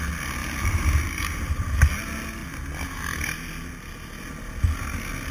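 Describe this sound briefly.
Motocross dirt bike engine running hard around a track, its pitch rising and falling as the rider works the throttle.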